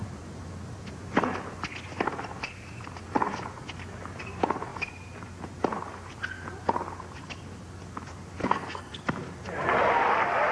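Tennis ball struck by racquets in a rally: a serve about one and a half seconds in, then sharp hits roughly every second, alternating between the two players. A few short shoe squeaks on the hard court fall between the hits, over faint crowd murmur.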